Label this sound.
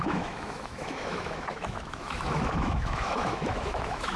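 kayak paddle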